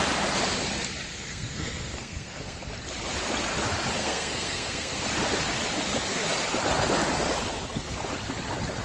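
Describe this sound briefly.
Small sea waves washing up a sandy beach.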